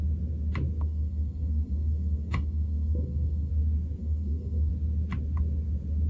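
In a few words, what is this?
keyboard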